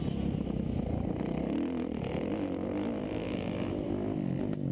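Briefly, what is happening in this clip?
Kawasaki motocross bike's engine heard through a helmet-mounted camera, revving up and falling back over and over as the throttle is opened and rolled off, with rattling clatter mixed in.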